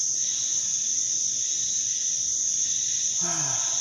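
Steady high-pitched insect chorus, like crickets, droning without a break. About three and a half seconds in, a short vocal sound falls in pitch.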